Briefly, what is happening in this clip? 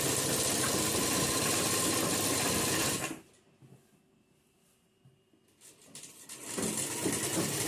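Industrial lockstitch sewing machine running as fabric is stitched.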